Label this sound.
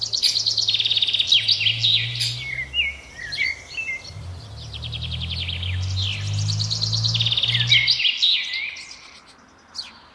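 charcoal pouring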